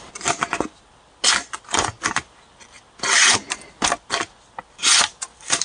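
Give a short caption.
Freshly sharpened folding-knife blade slicing through a sheet of thin paper. About a dozen short hissing cuts come at irregular intervals, the sound of a very sharp edge passing cleanly through the paper.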